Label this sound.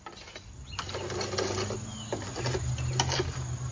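birds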